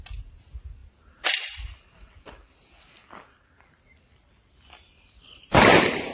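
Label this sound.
pistol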